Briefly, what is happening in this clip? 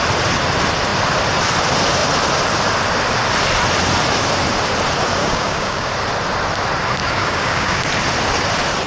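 Small waves breaking and washing onto a sandy beach, a steady hiss of surf mixed with wind on the microphone.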